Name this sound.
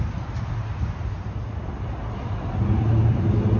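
traffic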